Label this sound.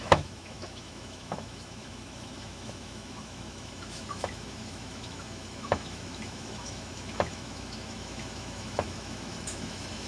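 clicks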